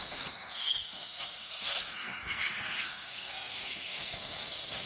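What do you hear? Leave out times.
A loud, steady hiss.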